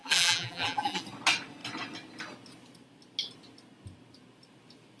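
Kitchenware clattering as a plate and pan are got out: a loud knock about a third of a second in, then a run of sharper clicks and knocks over the next two seconds, and a last small click and thud. Underneath, the dial timer of the running air-fryer toaster oven ticks steadily, several ticks a second, over a low steady hum.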